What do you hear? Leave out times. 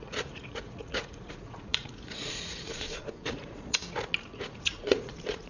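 Close-miked eating: a person chewing and crunching food.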